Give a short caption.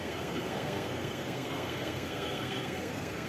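Steady background rumble and hiss that does not rise or fall, with a faint high thin tone over it.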